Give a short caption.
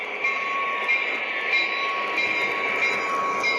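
O-gauge three-rail model train running along the track and past close by: a steady whine from the locomotive's drive with irregular clicks of the wheels over rail joints and switches.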